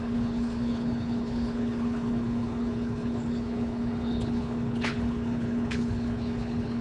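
A steady, unchanging hum over a low rumble, with two sharp pops from the wood fire burning in the steel drum about five and six seconds in.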